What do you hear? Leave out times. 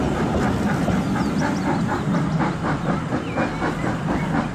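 Jacobite steam train's passenger coaches rolling past, their wheels rumbling on the track.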